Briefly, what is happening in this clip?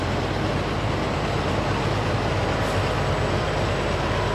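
Diesel engines of concrete mixer trucks running as they roll slowly past.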